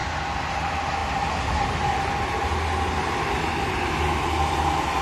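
Highway traffic passing: a steady rush of tyres and engines with a low rumble and a steady whine, growing louder about one and a half seconds in.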